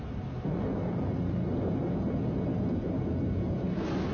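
Tornado wind: a loud, dense low rushing noise, stepping up in level a little under a second in, with a brief high hiss near the end.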